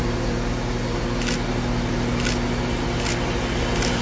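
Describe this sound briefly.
Steady droning hum of a train at a railway station, an even multi-tone drone that holds level.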